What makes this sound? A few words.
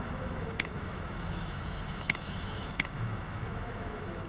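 computer mouse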